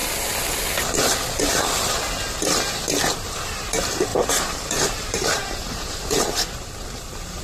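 Long flat metal spatula scraping and knocking against a metal kadai as the fish and brinjal curry is stirred, over a steady sizzle of frying. The scrapes come in irregular strokes from about half a second in and thin out near the end.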